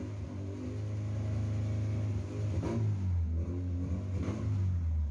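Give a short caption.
Turbo buggy engine revved hard in quick repeated blips.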